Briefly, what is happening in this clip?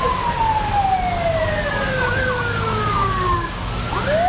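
Emergency vehicle siren wailing.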